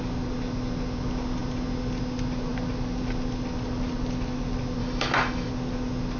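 Laptop LCD panel being handled and tilted out of its lid, with light scattered ticks and two sharp clicks close together about five seconds in, over a steady hum.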